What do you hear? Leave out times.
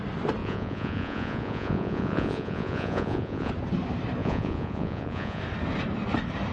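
Freight cars of a high-and-wide steel plate train, bulkhead flatcars and flatcars, rolling past: a steady rumble of steel wheels on rail, with irregular sharp clicks and clacks.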